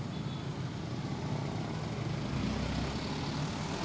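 Road traffic passing close by on a wet road, with a steady hiss of tyres and rain. A Mitsubishi Canter light truck's diesel engine runs alongside, its low rumble growing louder about halfway through.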